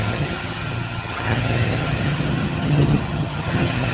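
Exhaust note of a Skoda Octavia RS 2.0 TSI petrol four-cylinder, heard from outside at the tailpipes. The engine runs near idle, its pitch falling and rising slightly, with a brief louder swell about three seconds in. It sounds quite ordinary.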